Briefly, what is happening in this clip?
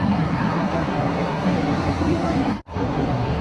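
Steady traffic and roadway noise.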